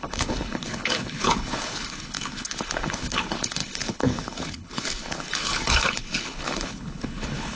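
A kindling fire of birch bark and dry twigs catching, with irregular sharp crackles and snaps, and split kindling sticks clattering as they are laid on the pile.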